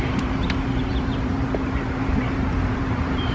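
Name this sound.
outdoor ambience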